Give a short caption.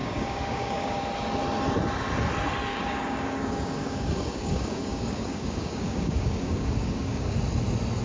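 Claas combine harvester's engine running with a steady drone and a held whine over it.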